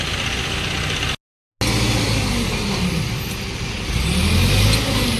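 Road vehicle engine noise, cut off briefly by an edit about one and a half seconds in; after the cut it is louder, with the engine pitch sliding up and down, and it grows louder towards the end.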